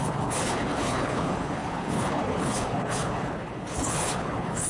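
Fingers rubbing and pressing a freshly glued paper print flat onto a cardboard frame: a series of short swishes, the loudest two near the end.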